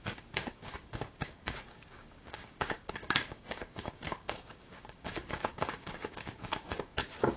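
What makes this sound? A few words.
playing cards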